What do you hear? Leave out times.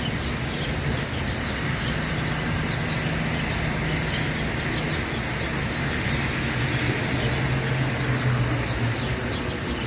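Cars and vans passing on a rain-wet street: engines humming and tyres hissing on the wet road, coming and going over a steady background wash.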